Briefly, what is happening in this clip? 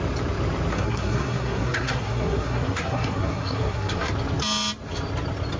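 Heavy diesel machinery running steadily under load during the recovery of a stuck dump truck.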